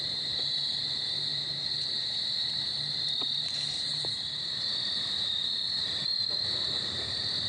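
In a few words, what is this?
cricket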